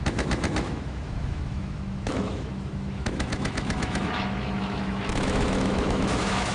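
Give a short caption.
Aircraft machine guns firing in several rapid bursts over the steady drone of a propeller fighter's engine.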